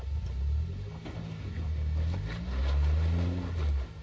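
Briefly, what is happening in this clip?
Rock-crawling compact SUV's engine revving in bursts as it climbs a rock pile.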